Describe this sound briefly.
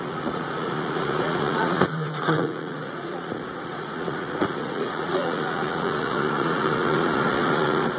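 A backhoe's engine running steadily under washing surf and indistinct chatter of onlookers.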